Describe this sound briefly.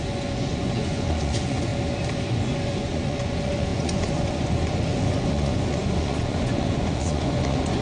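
Shuttle bus in motion, heard from inside the passenger cabin: a steady low rumble of engine and tyres on the road, with a thin steady hum above it.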